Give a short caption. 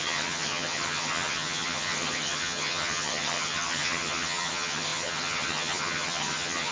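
Water pouring down a dam spillway into the river: a steady, even rushing hiss with no let-up.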